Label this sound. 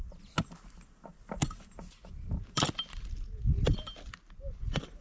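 tool strikes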